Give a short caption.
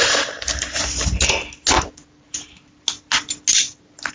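Plastic courier mailer bag being cut with a utility knife and torn open by hand, the plastic crinkling.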